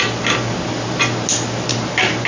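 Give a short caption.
Pliers gripping and turning the metal mounting screws on a computer water-cooling radiator: irregular small metallic clicks, over a steady low hum.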